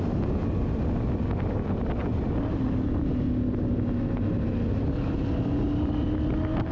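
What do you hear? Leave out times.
Motorcycle engines running under heavy wind noise on the microphone.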